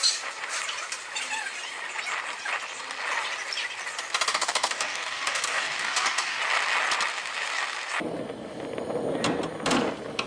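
Brazing torch flame hissing steadily on a copper refrigerant line at a refrigerator compressor, with a brief rapid flutter of ticks in the middle. The hiss cuts off abruptly about two-thirds through, followed by a few knocks and clicks of handling.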